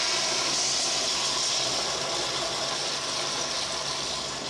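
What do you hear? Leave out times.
Commercial flushometer valve on an American Standard Afwall wall-hung toilet, its handle pushed down by foot.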